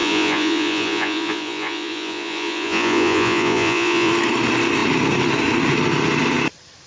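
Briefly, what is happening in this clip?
Electric hand mixer beating eggs and vegetable oil in a bowl.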